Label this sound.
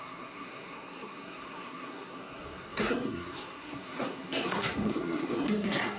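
elevator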